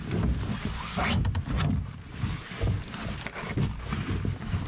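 A person walking with a canoe carried overhead: irregular footfalls, with knocks and rustles from the hull and pack. It is loudest between one and two seconds in.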